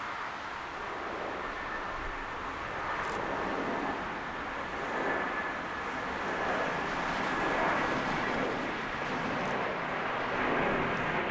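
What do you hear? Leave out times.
Jet airliner passing, its engines making a steady rush of noise with a faint high whine.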